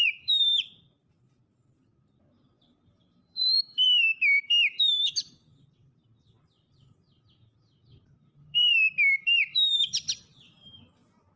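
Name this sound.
magpie-robin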